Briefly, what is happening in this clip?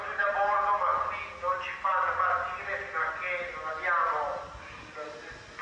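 A person talking almost continuously, with short pauses.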